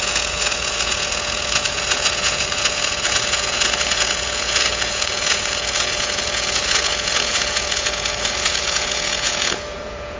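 AC stick-welding arc at a 20 Hz balance frequency from a Miller Dynasty 280DX, burning a 3/32-inch 7018 rod at about 90 amps: a steady crackle and sputter with a faint steady tone. It cuts off about nine and a half seconds in as the arc is broken, leaving a quieter steady hum.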